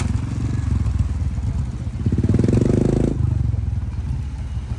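Motorcycle engine running, revved harder for about a second from roughly two seconds in, then dropping back.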